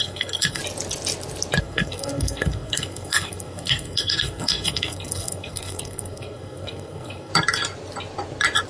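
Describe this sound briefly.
Wooden chopsticks and a wooden spoon clicking and scraping against a ceramic baking dish while mixing saucy ramen noodles and rice cakes, with wet squishes from the noodles.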